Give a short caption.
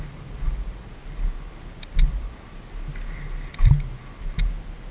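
Slow, irregular footsteps on loose gravel and rock rubble, with a few sharp knocks and scuffs.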